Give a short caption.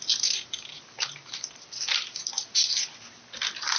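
Papers rustling and being handled close to a microphone.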